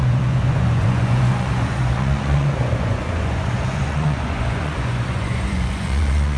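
A motor vehicle running: a steady low engine hum under a loud rushing noise, which cuts off suddenly near the end, leaving a quieter hum.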